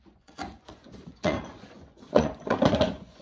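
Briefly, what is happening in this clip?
Hand tools shaping a wooden axe handle: repeated rasping strokes of a file or rasp across the wood, mixed with drawknife cuts, as the upper end is chamfered.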